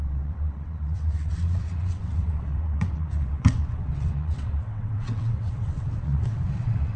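Light scattered clicks and scrapes, with two sharper knocks about three seconds in, over a low steady rumble.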